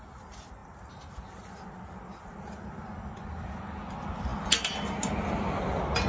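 Old rusty wrought-iron gate being handled: sharp metal clinks, a loud pair about three-quarters of the way in and another pair near the end, over a noise that grows steadily louder.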